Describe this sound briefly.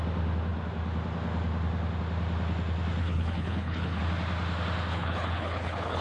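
Scania R500 truck's V8 diesel on straight pipes, a deep steady drone that grows louder as the truck approaches.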